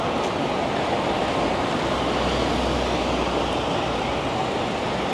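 Steady outdoor background noise with no distinct events, and a deeper low rumble swelling up from about one and a half seconds in for a second or so.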